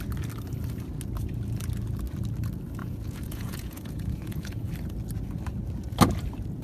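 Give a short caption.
Seawater pouring and dripping off a gill net as it is hauled hand over hand over the gunwale of a small wooden outrigger boat.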